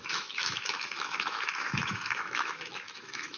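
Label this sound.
applause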